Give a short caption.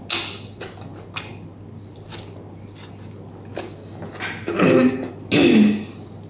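A person chewing a bread sandwich close to the microphone, with small wet mouth clicks and lip smacks scattered throughout.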